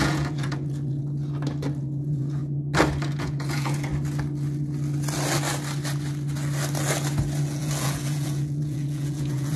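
Aluminium foil crinkling as it is pulled away, then plastic wrap rustling as it is peeled off a cake, with one sharp knock about three seconds in.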